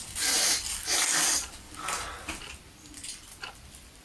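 A person sniffing twice in quick succession, in a small room.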